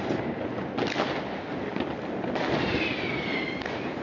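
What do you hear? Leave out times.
New Year's Eve fireworks across a city: a continuous crackle of distant firecrackers and bangs, with whistling fireworks whose whistles fall in pitch.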